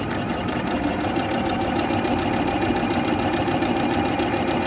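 Electric sewing machine running steadily, stitching fabric onto foundation paper along a seam line: an even, rapid rhythm of stitches over a steady motor hum.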